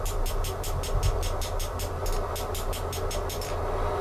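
Fast, even series of light hammer strikes on hot steel on an anvil, about seven a second, with a brief pause near the end, over a steady hiss and low hum.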